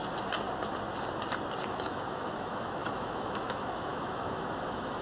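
A deck of tarot cards shuffled by hand: quick light clicks and snaps of cards in the first two seconds, thinning out after that, over a faint steady hiss.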